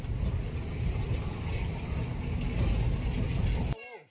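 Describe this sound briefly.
A van driving along a road, heard from inside.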